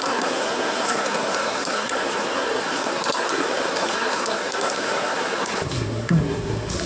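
Light metallic clicks of a long-handled wrench turning the cylinder head bolts on a Toyota 1SZ engine, a pair about halfway through, over a steady room hiss, with one louder knock near the end.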